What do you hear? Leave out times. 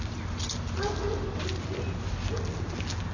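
Ford 4.6 L V8 of a 1997 Mustang GT idling steadily after a cold start, a low, even exhaust note with the mufflers removed so it runs open after the catalytic converters.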